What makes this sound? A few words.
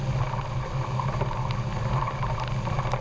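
outboard motor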